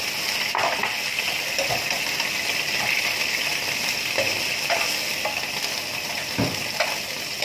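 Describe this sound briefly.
Food sizzling in a frying pan while a spatula stirs it, with scattered clicks and scrapes of the spatula against the pan.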